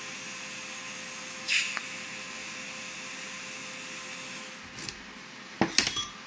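TIG welder arc buzzing steadily while tacking a steel suspension toe-arm tube, with a short crackle as the arc is struck again about one and a half seconds in. The welding stops near the end, followed by a few sharp metal clanks as the tube is handled on the steel plate.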